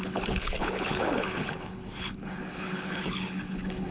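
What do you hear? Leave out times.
Fishing rod and spinning reel being handled and cast for topwater fishing.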